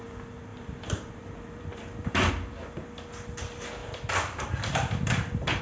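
A sharp knock about two seconds in, then a cluster of softer knocks and scuffs over a faint steady hum. It is the handling of a canister vacuum cleaner that is not running, its hose and power cord being moved and the plug pulled from the socket.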